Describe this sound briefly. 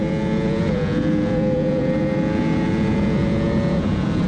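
Superbike engine, heard onboard, under hard acceleration through the gears.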